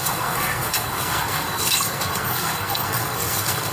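Serving utensils clinking against the glass and metal topping containers of a dessert stall as portions are scooped: three sharp clinks about a second apart, the loudest near the middle, over steady background noise.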